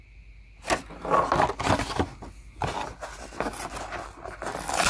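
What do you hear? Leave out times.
Hot Wheels blister package being torn open by hand.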